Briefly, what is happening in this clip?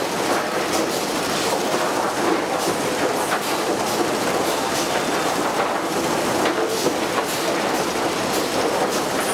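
Sawmill lumber stacking line with its chain-transfer conveyors running: a steady, loud mechanical din full of small clicks and knocks from boards and chains.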